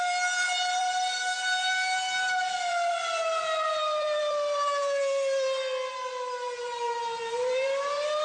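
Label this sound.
warning siren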